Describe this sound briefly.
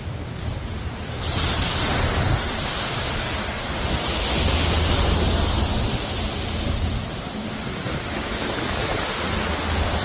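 Wind buffeting the microphone on a moving boat, over the rush of choppy water; the gusts come and go.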